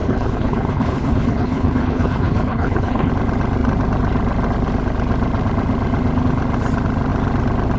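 A Catalina 30 sailboat's inboard engine idling steadily in neutral at the dock before casting off, a low, even hum.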